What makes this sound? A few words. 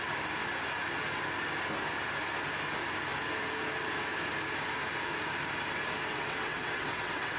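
vacuum cleaner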